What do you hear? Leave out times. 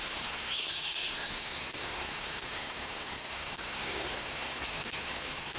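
Small flame burning on a plastic flexible dryer vent duct, giving faint scattered crackles and ticks over a steady hiss.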